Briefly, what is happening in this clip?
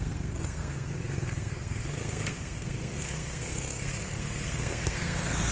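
Steady low rumble of road traffic.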